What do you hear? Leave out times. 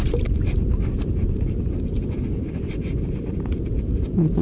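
Low, steady rushing of shallow stream water around the angler's legs and hands, with a few sharp small clicks and splashes as a fish is handled and released.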